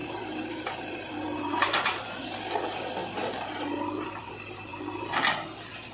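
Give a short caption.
JCB 3DX backhoe loader's diesel engine running steadily with a constant hum while the backhoe bucket digs and tips soil into a tractor trolley.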